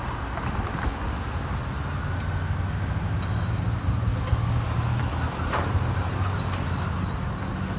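Road traffic: cars and pickup trucks driving across the railroad crossing, a steady low engine rumble that swells a little in the middle as vehicles pass close.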